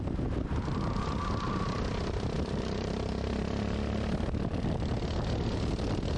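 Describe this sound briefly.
400cc kart engine running hard at speed, heard from the driver's seat.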